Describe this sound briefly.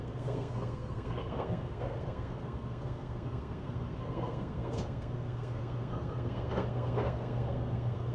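Electric limited express train running, heard inside the carriage: a steady low hum under an even rumble of wheels on rail, with scattered clicks.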